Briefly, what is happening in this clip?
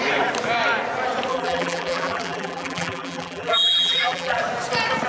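Footballers shouting and calling to each other during play, with a few sharp knocks of the ball being kicked.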